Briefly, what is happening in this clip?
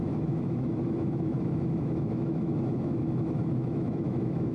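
Cabin noise of a Boeing 767-300 airliner in flight: the steady drone of the engines and rushing airflow, with a constant low hum running through it.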